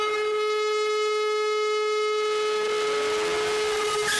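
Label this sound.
siren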